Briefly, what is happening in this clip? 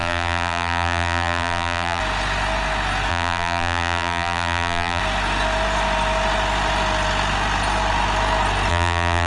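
Massey Ferguson 385 tractor's four-cylinder diesel engine running steadily under load while pulling a tine cultivator through the soil.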